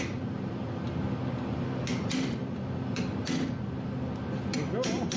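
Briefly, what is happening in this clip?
Hand hammer striking a narrow steel fuller held against red-hot steel, driving a forged turtle's legs outward. The blows come singly and in pairs at uneven spacing.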